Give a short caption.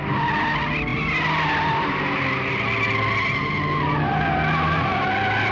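Car tyres screeching in a long, wavering squeal as a car swerves and skids, over the sound of its engine.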